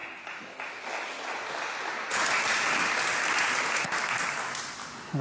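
A congregation applauding: the clapping starts softly and swells about halfway through, then fades as a man's voice begins near the end.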